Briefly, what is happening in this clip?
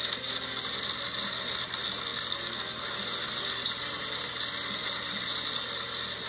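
Toy wrestling-ring playset's spinning platform whirring steadily, with small diecast monster trucks rattling and clattering as they are spun around on it.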